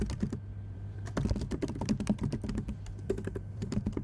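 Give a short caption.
Computer keyboard being typed on, a steady run of quick, irregular keystrokes over a low steady hum.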